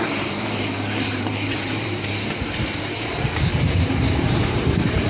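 Steady high-pitched insect chorus. A low rumbling on the microphone comes in about three seconds in.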